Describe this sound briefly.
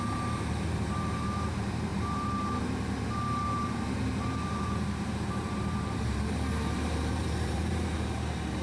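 Heavy diesel engines of a tracked excavator and a dump truck running.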